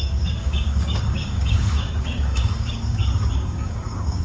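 Short high chirps repeating about three times a second, stopping about three and a half seconds in, over a steady low rumble.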